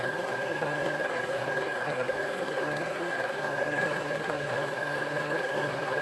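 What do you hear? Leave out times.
Janome sewing machine on a quilting frame running steadily without a break, stitching free-motion quilting through the quilt layers: an even motor whine with the needle's fast chatter.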